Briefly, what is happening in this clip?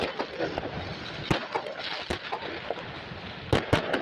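Fireworks going off: irregular sharp bangs and cracks over a dense crackling hiss from ground fountains spraying sparks.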